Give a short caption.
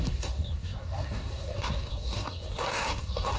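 Plastic toy trucks handled in sand.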